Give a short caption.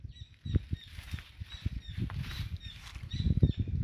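Outdoor field recording with wind buffeting and handling rumble on the microphone, and two louder spells of leaf rustling.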